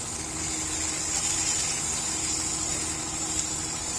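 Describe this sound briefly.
A fire hose spraying water onto a burnt truck cab, a steady hiss, over an engine running steadily underneath.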